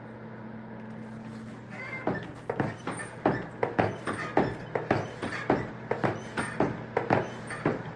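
Sharp, irregular metal knocks and clinks, a few a second, starting about two seconds in, from an iron tool being worked about in a coal forge fire. A steady low hum runs underneath.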